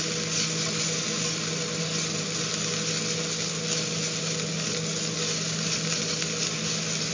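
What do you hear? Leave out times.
Diced bacon and onion sizzling steadily in oil in a frying pan over medium-high heat, stirred with a spatula, over a steady low hum.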